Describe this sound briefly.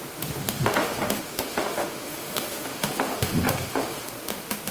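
Pen writing strokes: irregular short scratches and taps as an answer is written out, over a faint steady electrical hum.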